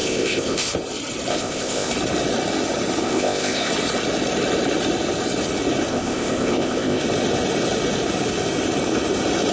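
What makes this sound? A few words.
hose nozzle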